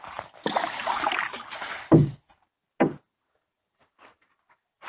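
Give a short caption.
Canoe being propelled through marsh water: water swishing and dripping with each stroke.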